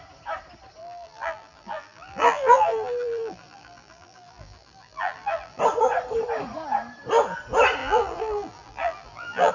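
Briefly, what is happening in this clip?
Hunting dogs barking and yelping in irregular bursts, with some drawn-out yelps, as they bay on a wild boar in the brush.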